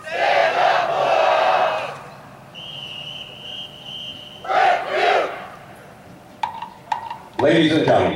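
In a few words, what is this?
crowd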